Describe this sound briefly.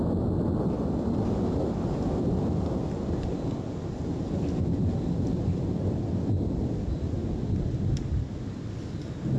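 Thunder rumbling in a long, continuous roll.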